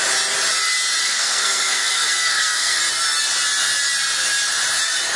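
Electric woodworking power tool running continuously at the bench, with a steady high whine that slowly drops in pitch; it cuts out for an instant near the end.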